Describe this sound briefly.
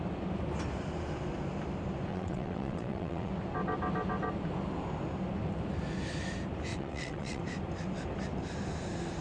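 Truck engine and road noise heard inside the cab while driving, a steady low drone.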